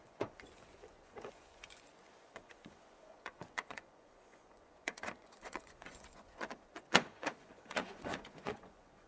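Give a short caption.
Small metal objects clinking and clattering in short irregular bursts of sharp clicks.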